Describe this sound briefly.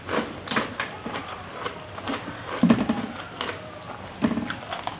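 Close-miked chewing and lip-smacking of people eating rice and curry by hand, with many irregular soft clicks and crackles as fingers work the food.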